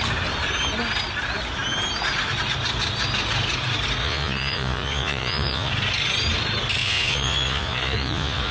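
A seabird colony calling, with many short rising-and-falling cries overlapping throughout. A boat engine runs low and steady underneath, and a short rush of noise comes about six and a half seconds in.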